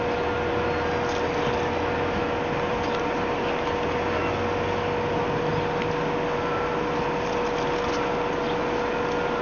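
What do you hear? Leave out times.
A steady hum with a constant mid-pitched tone over an even hiss, with faint low rumbles coming and going.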